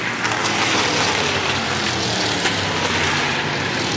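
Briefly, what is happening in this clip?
A pack of modified race cars running on the track, several engines at once, their pitch rising and falling as the cars pass and go through the turns.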